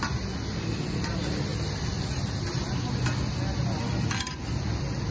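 Chopped offal and meat frying in butter on a large flat griddle (tawa), sizzling steadily, with a few sharp metal taps of the spatula against the griddle as it is stirred.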